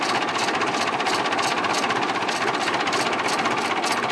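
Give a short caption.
Massey Ferguson 165 tractor's diesel engine running at idle close up, a steady, rapid, even knocking.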